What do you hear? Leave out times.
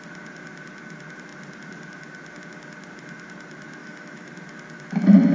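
Steady faint hiss with a thin, steady high tone.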